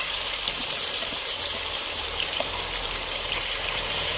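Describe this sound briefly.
Marinated chicken pieces deep-frying in hot oil: a steady, loud sizzle and bubbling.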